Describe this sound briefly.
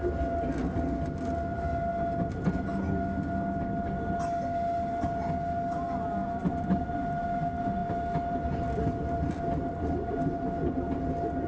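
Hakone Tozan Railway Moha 1 electric railcar, converted to cardan drive, running downhill, heard from inside the car: a steady rumble of wheels on rail with a continuous high whine and scattered clicks and knocks from the track.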